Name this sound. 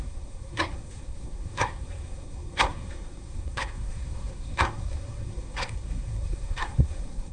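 clock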